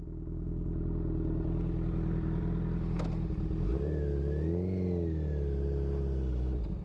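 Harley-Davidson motorcycle's V-twin engine running at low speed as the bike rolls along, revving up about three and a half seconds in and easing back down about three seconds later.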